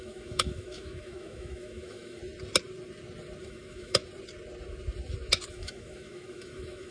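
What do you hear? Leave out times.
Farrier's hoof nippers cutting a large horse hoof.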